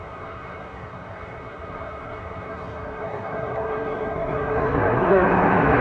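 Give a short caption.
Boeing 747-400 freighter rolling out on the runway after touchdown.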